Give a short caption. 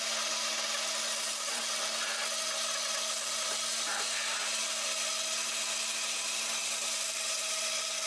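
An electric power tool running steadily while working wood.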